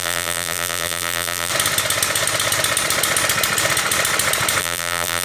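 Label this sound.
small engine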